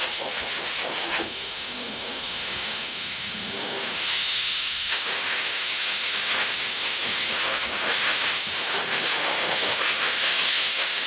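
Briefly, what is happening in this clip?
Dog grooming blow dryer running, a steady rush of air that brightens and dips in tone several times.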